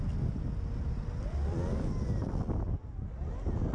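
Wind buffeting the microphone of a camera riding on an electric dirt bike in motion, a heavy steady rumble, with a faint whine that rises and falls over it.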